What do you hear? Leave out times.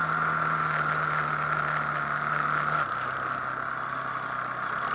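Quad bike (ATV) engine idling.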